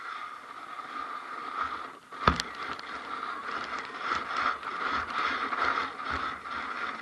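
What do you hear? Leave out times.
Plastic sled sliding down a snowy slope.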